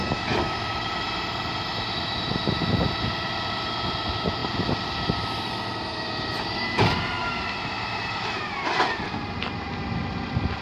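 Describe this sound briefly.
Refuse lorry's rear-loader bin lift and compactor hydraulics whining over the truck's engine, with wheelie bins clanking against the lifter. The whine holds steady.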